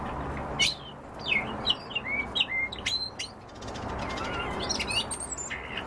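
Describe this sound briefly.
Caged songbirds chirping and calling in short scattered bursts, several clusters of quick high notes, over a steady low hum.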